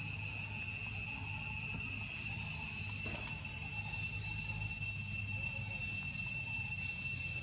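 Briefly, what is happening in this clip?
Steady, high, ringing drone of insects in the forest.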